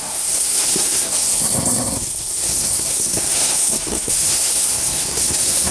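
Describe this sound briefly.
Wind buffeting the microphone of a wrist-worn camera during a snowboard run.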